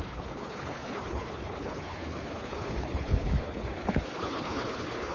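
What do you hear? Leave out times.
Sea surf washing steadily against a stony shore.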